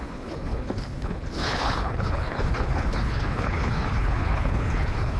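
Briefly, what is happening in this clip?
Wind rushing over the microphone of a mountain bike ridden at race speed down an enduro stage, over a steady low rumble from the ride.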